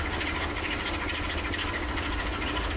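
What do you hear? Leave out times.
Night ambience by a railway: a steady high chorus of insects such as crickets with a constant hiss and a faint steady hum.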